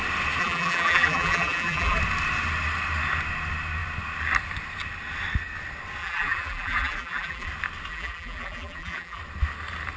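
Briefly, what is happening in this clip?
Chairlift ride: a steady mechanical rumble and rushing air.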